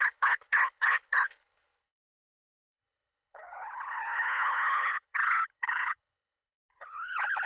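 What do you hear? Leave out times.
Junglefowl hens cackling: a quick run of short 'kek' notes.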